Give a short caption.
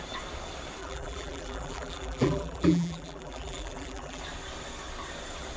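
Vinegar with sliced onion, carrot and pepper simmering at a slight boil in a stainless steel pot on a gas burner: a steady bubbling hiss.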